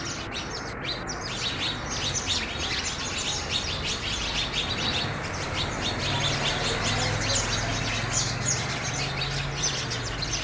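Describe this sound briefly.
A flock of house sparrows chirping continually, many short chirps overlapping, over a steady low background rumble.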